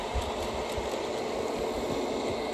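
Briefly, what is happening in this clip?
G-scale model garden-railway train running along the track, a steady running noise that grows slightly louder.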